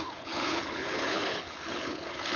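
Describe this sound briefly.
V8 demolition-derby car engines revving hard through open exhausts, a raspy note that surges and falls in pitch again and again.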